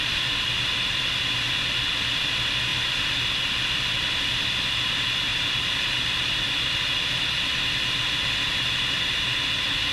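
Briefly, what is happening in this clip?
Bell 430 helicopter in flight, heard from the outside of the airframe: a steady high whine from its twin turboshaft engines over a constant rush of rotor and air noise.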